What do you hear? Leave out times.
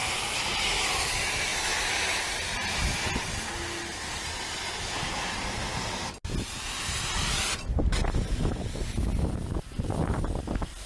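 High-pressure washer jet spraying water against a sailboat's hull to wash off grime, a steady hiss.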